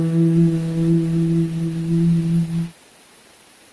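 A woman's voice holding one long, low hummed note that wavers slightly in loudness and cuts off sharply about three seconds in.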